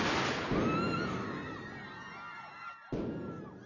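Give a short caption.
Film-soundtrack gunfire from handguns.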